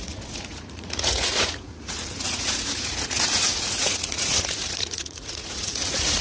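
Plastic bag crinkling on and off as hands rummage through the braiding hair inside it, louder from about a second in.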